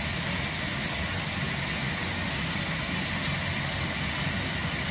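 Steady low motor hum with a hiss over it, unchanging throughout, with no distinct knocks or clicks.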